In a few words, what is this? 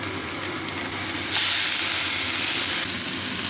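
frying pan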